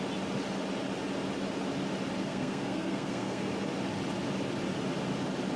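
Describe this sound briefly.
Steady engine drone and road noise inside a 2006 MCI D4500CL coach bus in motion.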